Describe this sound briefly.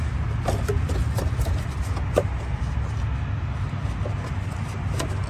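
Scattered light clicks and knocks of a gloved hand and tools working the oil filter back into place in a car's engine bay, over a steady low rumble.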